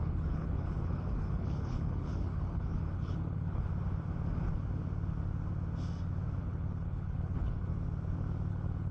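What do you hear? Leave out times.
Honda 650 motorcycle engine running at a steady cruise, heard from on the bike, with a steady rush of wind and road noise.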